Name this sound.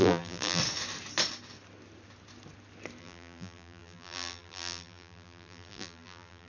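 cat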